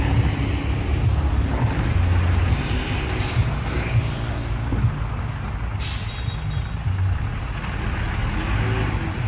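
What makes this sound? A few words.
construction machinery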